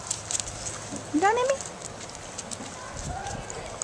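A dog at a watermelon rind on concrete: a scatter of light clicks from claws and chewing. About a second in there is a short rising vocal sound, with a fainter one near the end.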